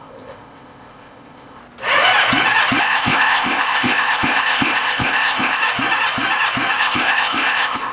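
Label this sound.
engine starter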